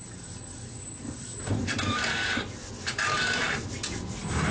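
Freejet 330TX printer starting up on its first power-on after a carriage belt replacement: its mechanism runs in two short bursts about a second apart as the print carriage travels along its rail. A rising motor whine begins near the end.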